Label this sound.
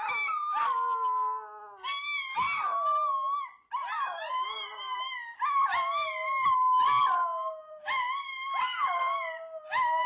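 dog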